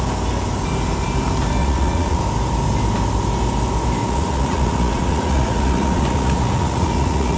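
A machine running steadily: a low rumble with a constant high whine over it.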